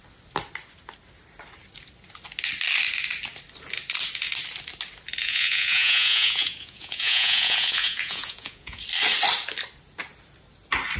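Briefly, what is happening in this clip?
Hands squishing, poking and stretching slime: sticky squelches, clicks and small pops as it is worked and pulled out of a plastic cup.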